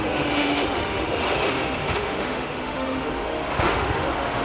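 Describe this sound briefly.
Diesel engine of a snow-clearing loader running with a steady drone.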